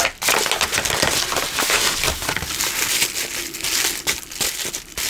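Padded kraft-paper bubble mailer being pulled open and handled, crinkling and rustling, with the sharpest crackles in the first second and a half.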